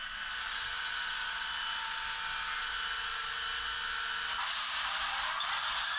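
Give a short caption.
Sound decoder of a Bachmann N scale Siemens SC-44 Charger model locomotive (TCS WOWSOUND), playing through its small onboard speaker.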